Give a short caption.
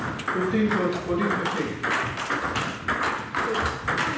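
Table tennis balls clicking off bats and bouncing on the tables in quick back-and-forth rallies, with voices talking in the background.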